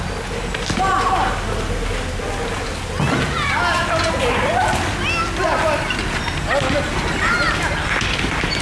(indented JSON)
{
  "title": "Shueilin Township, Yunlin - Elementary School",
  "date": "2012-01-23 16:48:00",
  "latitude": "23.54",
  "longitude": "120.22",
  "altitude": "5",
  "timezone": "Asia/Taipei"
}